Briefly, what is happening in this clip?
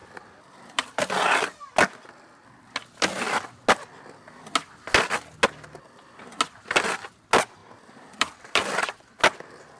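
Skateboard tricks on concrete.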